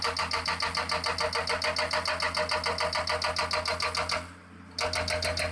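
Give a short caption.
Excavator-mounted hydraulic breaker hammering the ground in rapid, steady blows with a ringing tone, powered by a newly installed hydraulic pump under test.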